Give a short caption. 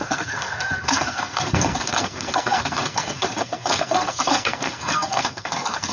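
A flock of Rhode Island Red hens clucking, with many short clicks and rustles throughout.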